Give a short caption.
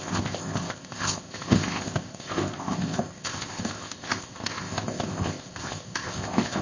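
Hands mixing chopped green beans into beaten egg batter in a plastic bowl: irregular wet squishing with many small clicks.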